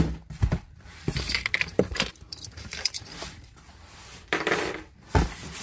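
Hands rummaging in a cardboard box: irregular knocks and scrapes of cardboard and product boxes, with light metal clinks from small keychain pocket knives being picked up. A longer scrape comes near the end.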